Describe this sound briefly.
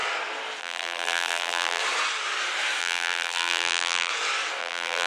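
WISSOTA Late Model V8 dirt-track race cars running hard around the oval, the engine noise swelling and fading as the cars pass.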